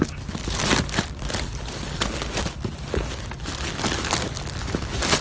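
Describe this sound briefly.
Clear plastic packaging being slit, torn open and crinkled as it is pulled off a packed camp chair's carry bag.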